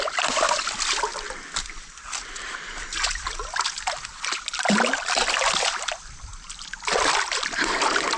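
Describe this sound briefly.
Creek water splashing and sloshing in irregular bursts as a hooked eel-tailed catfish thrashes at the surface and a landing net is swept through the water to scoop it, with several sharper splashes among them.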